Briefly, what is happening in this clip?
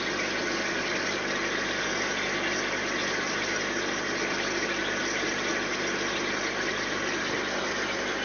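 Air-driven sponge filters bubbling steadily in aquarium tanks, with a faint low hum beneath.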